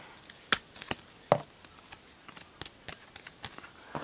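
Trading cards and plastic card holders being handled on a tabletop: a few sharp clicks and taps in the first second and a half, then fainter ticks.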